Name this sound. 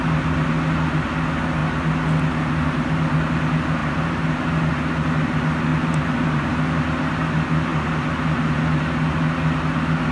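machine hum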